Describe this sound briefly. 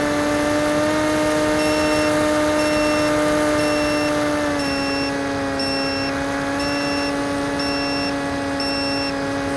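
Comet FPV flying wing's motor and propeller, heard through the onboard camera, running as a steady pitched hum.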